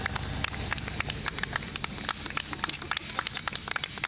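Scattered hand clapping, several sharp irregular claps a second, over a steady low rumble.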